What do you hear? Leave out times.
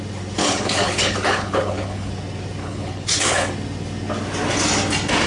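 Kitchenware clattering: a series of clinks and knocks from dishes or jars being handled.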